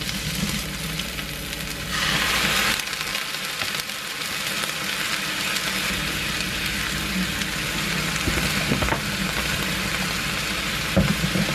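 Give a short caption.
Wooden chopsticks clicking against a small pan as eggs are scrambled over high heat. After a short break, sliced onions sizzle steadily in olive oil in a frying pan while being stirred with chopsticks.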